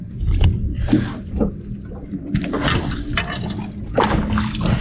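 Irregular knocks and bumps of handling aboard a fishing boat, over a low rumble with a faint steady hum in the middle.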